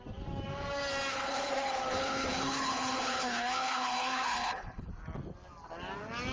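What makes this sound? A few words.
snowmobile engine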